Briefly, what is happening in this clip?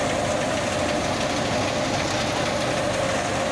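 Khoski wheat thresher running steadily as wheat sheaves are fed into it, giving a loud, even mechanical hum with a steady drone that does not change.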